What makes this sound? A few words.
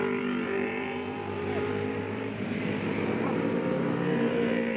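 motorcycle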